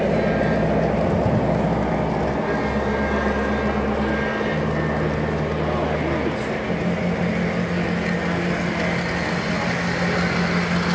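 O-gauge three-rail model trains running on the layout: a steady hum and rumble of locomotive motors and wheels on track. The hum shifts in pitch a few times as different trains pass.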